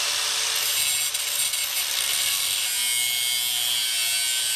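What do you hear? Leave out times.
Corded angle grinder running steadily against the steel tube of a motorcycle subframe.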